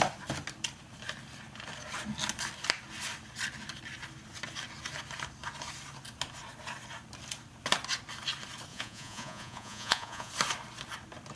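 Paper notebooks being handled and slid in and out of a traveler's notebook cover: papery rustling and scraping with scattered light taps and clicks.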